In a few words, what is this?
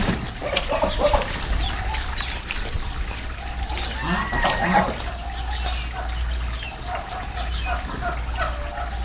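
duck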